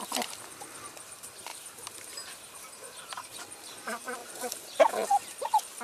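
Chickens pecking at food in a plastic tray, beaks tapping sharply over and over, with a run of short clucks in the second half.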